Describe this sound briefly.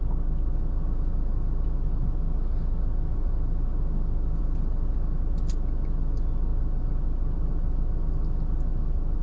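Low rumble of a car's engine and tyres heard inside the cabin while driving.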